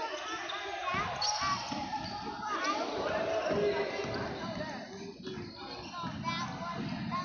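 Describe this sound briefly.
A basketball bouncing on a hardwood gym floor during a game, amid players' voices, all echoing in a large gymnasium.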